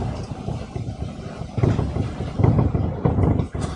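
Marker strokes on a whiteboard as short tick marks are drawn one after another: soft, irregular scratches and taps over a low rumble.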